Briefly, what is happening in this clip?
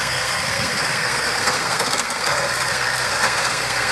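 Yanmar four-wheel-drive tractor's diesel engine running steadily while working a rear rotary tiller through the soil.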